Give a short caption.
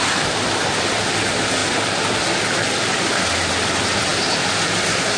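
Steady hiss of water, either rain or running water, with no distinct drops or strokes.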